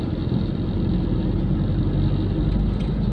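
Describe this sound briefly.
Steady road and engine noise of a car driving through city traffic, heard from the moving vehicle.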